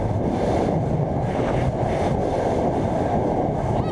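Steady loud rushing of wind over a camera microphone as a rider free-falls and swings on a canyon swing rope.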